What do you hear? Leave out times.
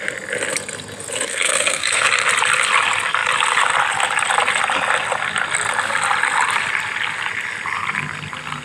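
Arenga palm sap poured from a plastic jerrycan into a plastic strainer, splashing and trickling steadily.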